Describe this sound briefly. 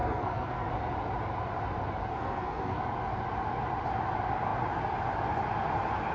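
Cabin noise of an SMRT C751B metro train running at speed.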